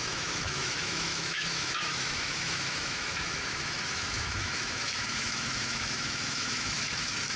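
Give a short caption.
Char kway teow (flat rice noodles with bean sprouts) sizzling in a charcoal-fired wok, with a metal spatula scraping and clacking against the wok now and then.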